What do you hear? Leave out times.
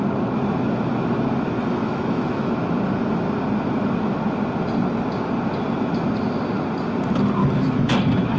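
Steady road and engine noise of a car driving on a motorway, heard inside the cabin.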